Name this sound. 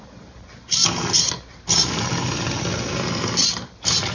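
robot motor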